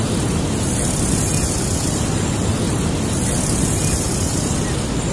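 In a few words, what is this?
hiss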